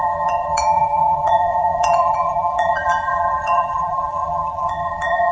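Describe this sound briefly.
Small chime bells ringing.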